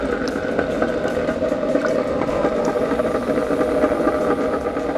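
Cuisinart electric ice cream maker running steadily, its motor turning the frozen bowl around the mixing paddle with a continuous hum and light rattle.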